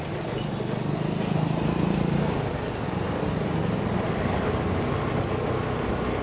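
Honda Dio scooter's single-cylinder engine running on the move, with road noise; the engine note swells and rises as it picks up speed about a second in, then holds steady.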